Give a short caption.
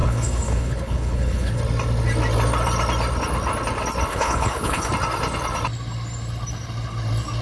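Diesel earthmoving machinery running under load with a deep steady engine drone, overlaid with squealing and clatter.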